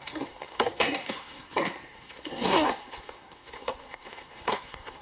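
Metal loaf pan clanking and scraping against a cast-iron Dutch oven as it is lifted out: about half a dozen sharp knocks over several seconds, the loudest a short scraping rattle about two and a half seconds in.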